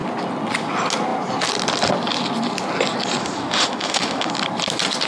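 Crinkling of a small plastic bag and the handling of a small cardboard box as a set of fingerboard trucks is unpacked, with scattered light clicks and crackles.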